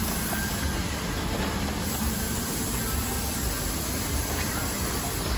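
A minivan driving slowly and pulling into a nearby parking space, heard over a steady rushing background noise.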